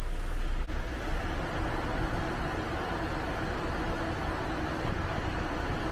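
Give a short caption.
Mermaid II ferry's engine running steadily underway, a loud even drone with a steady hum over a rushing low rumble.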